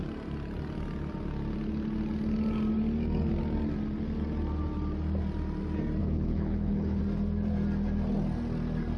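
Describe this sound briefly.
CF-Moto 450 ATV engine running under way, its revs rising and easing a little as it rides.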